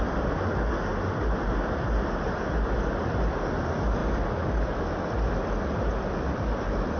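Steady rush of a river in flood, fast muddy water running high along its bank, with an uneven low rumble of wind buffeting the microphone.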